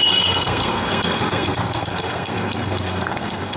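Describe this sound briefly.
Egg omelette curry simmering in a kadai, with irregular light crackling pops over a faint hiss.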